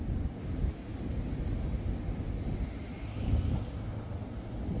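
Rough, storm-swollen surf breaking along the beach: a loud, continuous, uneven rumble of waves with a hissing wash over it.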